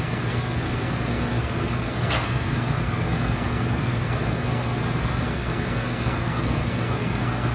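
Room air conditioner running with a steady hum, with one short click about two seconds in.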